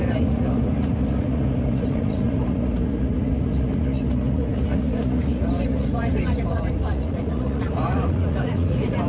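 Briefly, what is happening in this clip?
Volvo B9TL double-decker bus's 9.4-litre six-cylinder diesel engine and driveline droning, heard inside the upper deck.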